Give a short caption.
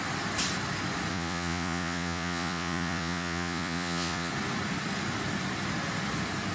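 Wood-veneer UV roller coating and sanding line running.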